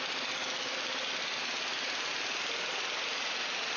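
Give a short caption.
Garden tractor engine running flat out under heavy load as it drags a weighted stoneboat pulling sled, a loud, steady, rattling drone.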